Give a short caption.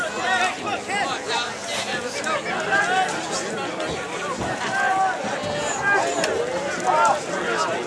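Background chatter of several overlapping voices in the stands at a baseball game, with no words clear.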